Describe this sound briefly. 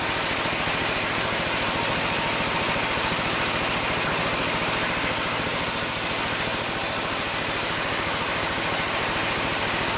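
Sawmill band saw running and cutting breadfruit (sukun) wood: a loud, unbroken sawing noise over the steady hum of the machine's drive.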